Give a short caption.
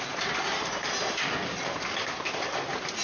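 Irregular clatter of knocks and taps from building work over a steady noisy background.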